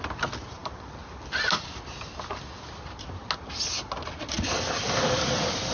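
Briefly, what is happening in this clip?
Vinyl skirting panels being handled and fitted into their track: scattered sharp plastic knocks and clicks.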